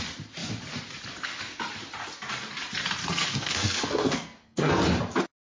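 A dog's paws and claws clattering quickly down hardwood stairs. Just before four and a half seconds in comes a short, loud scuffling burst that cuts off suddenly.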